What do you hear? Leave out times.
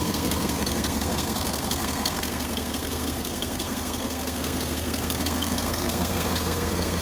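Ford F100's 352 cubic-inch FE V8 idling steadily just after a cold start, with the choke partly out. It is heard first from inside the cab.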